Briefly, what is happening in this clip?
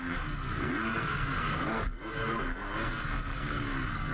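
Yamaha YZ250F four-stroke single-cylinder motocross engine under hard riding, its revs climbing and dropping over and over as the rider accelerates, shifts and backs off around the dirt track, with some clatter from the bike over the ruts.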